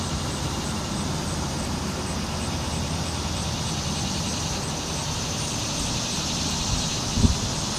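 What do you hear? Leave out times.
Steady outdoor background noise.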